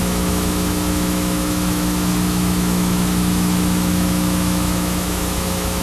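Audio track without program sound: only a steady electrical hum with hiss, unchanging throughout.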